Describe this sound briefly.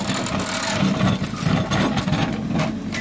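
Hidromek Supra backhoe loader's diesel engine running steadily under load while its backhoe bucket digs a trench in rocky soil, with frequent irregular scraping and knocking of earth and stones against the bucket.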